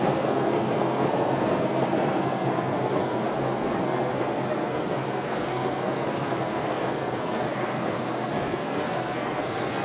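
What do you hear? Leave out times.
A column of tracked armoured vehicles driving past: a loud, steady din of engines and running steel tracks.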